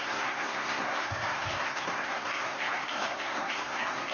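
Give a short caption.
Audience applauding.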